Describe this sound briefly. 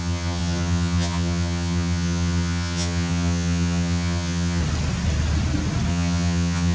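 A steady low rumble under an even hiss of background noise, with a few faint clicks scattered through it.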